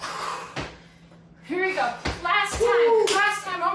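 Squat jumps on a tile floor: sneakers landing in three sharp knocks, the last two close together, between hard breaths, with a pitched voice sounding over the middle.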